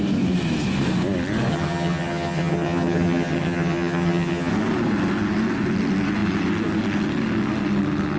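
A pack of 85cc two-stroke motocross bikes racing, several engines buzzing at once and revving up and down over one another.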